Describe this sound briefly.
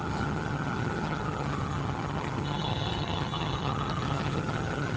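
Emergency vehicle siren in a slow wail.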